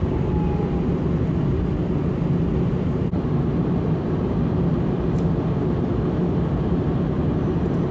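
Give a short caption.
An emergency-vehicle siren wailing.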